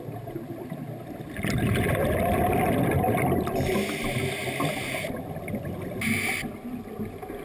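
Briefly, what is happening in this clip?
A scuba diver breathing through a regulator underwater.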